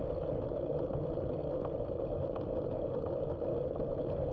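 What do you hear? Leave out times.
Steady road and wind noise of a bicycle ride picked up by a bike-mounted camera.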